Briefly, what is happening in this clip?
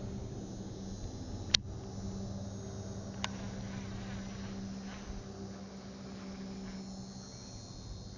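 A steady low mechanical drone, a motor running without a break, with a few sharp clicks now and then.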